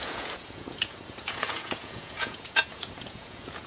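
Small wood fire and embers crackling, with scattered faint pops and ticks over a soft hiss.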